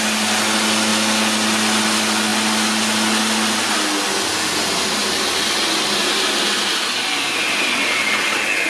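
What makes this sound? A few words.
belt grinder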